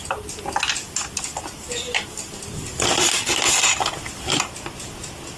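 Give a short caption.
Rustling and light clicks of grated cheese being handled and sprinkled by hand over food in a foil baking tray, in three spells of rustle with scattered ticks between them.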